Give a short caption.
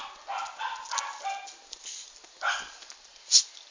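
Dogs barking during rough play.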